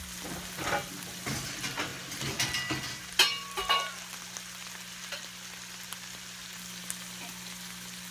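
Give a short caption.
Off-camera kitchen clatter of pots and utensils.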